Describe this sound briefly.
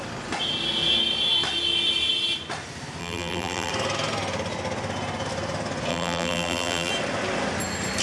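Roadside traffic noise, a steady rumble.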